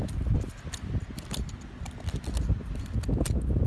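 Screwdriver tip scraping and digging into dry, gritty sandy soil, making irregular scratches and small clicks, over a low rumble.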